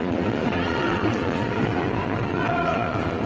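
Arena crowd hubbub: many voices talking and calling out at once, with no single speaker standing out.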